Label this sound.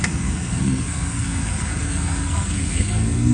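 car engine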